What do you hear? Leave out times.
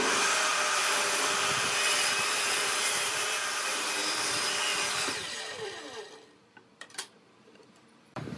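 Table saw ripping pine boards: the motor runs with a steady whine under the noise of the blade cutting through the wood.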